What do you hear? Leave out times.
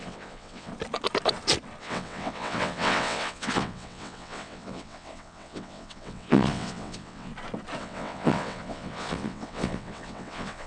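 Horse and goats eating grain feed from a bowl set in a plastic feeder tub: irregular crunching, scraping and knocking of muzzles against the bowl and tub.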